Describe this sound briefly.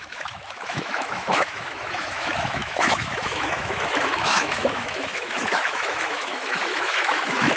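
Water splashing and trickling as an American Staffordshire terrier puppy plays in it, with irregular sharp splashes over a steady wash.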